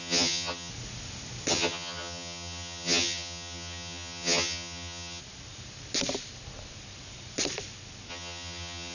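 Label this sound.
airsoft pistol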